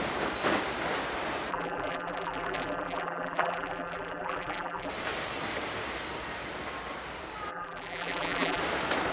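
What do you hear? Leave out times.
Steady rushing hiss throughout, with a few faint clicks and knocks from handling the ignition lock cylinder housing on the steering column.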